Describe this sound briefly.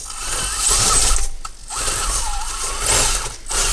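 Micro-scale RC rock crawler's electric motor and geared drivetrain whining under throttle, the pitch wavering as it climbs. The whine stops and starts several times.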